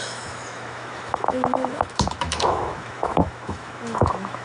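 Handling noise: a quick run of sharp clicks and taps, then a few more single knocks, as parts and packaging are moved about.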